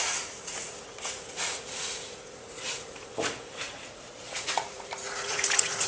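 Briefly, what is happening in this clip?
Water at a rolling boil in a stainless steel pot, bubbling and splashing as ramen noodles are dropped in and stirred with chopsticks, with scattered short clicks and taps throughout.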